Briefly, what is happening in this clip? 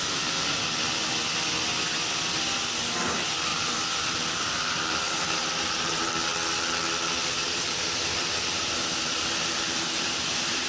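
Bajaj Pulsar 200 NS single-cylinder engine held at high revs at full throttle, with a strong wind rush over the camera.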